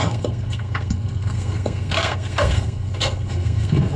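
Hand work on metal parts as a part is fitted: several short scrapes and clicks over a steady low hum.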